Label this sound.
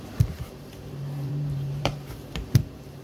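kitchen handling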